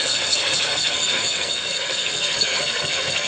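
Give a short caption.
Lathe cutting tool squealing as it turns the outside of a spinning diesel engine cylinder sleeve.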